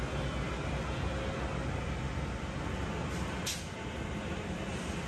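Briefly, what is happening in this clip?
A stationary passenger-train locomotive running at a standstill, giving a steady low rumble and hum.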